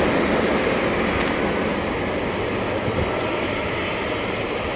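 Jet noise from an Airbus A340-600's four Rolls-Royce Trent 500 engines as the airliner rolls out on the runway after touchdown: a steady rush that slowly fades.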